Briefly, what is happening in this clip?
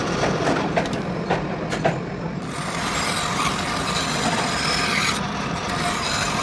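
Metal lathe running with a steady hum while a flat hand file rasps against the spinning cast iron workpiece.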